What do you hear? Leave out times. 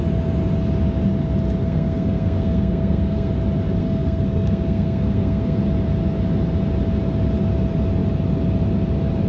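Steady jet cabin noise aboard an Embraer E175: the drone of its GE CF34 turbofan engines and rushing air, with a steady hum running through it.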